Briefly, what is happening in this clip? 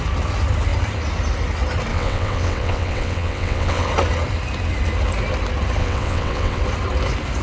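Radio-controlled scale rock crawler (Vanquish VS4-10 Pro) creeping over wet wooden pallets, its electric motor and gears whining faintly and changing pitch with the throttle.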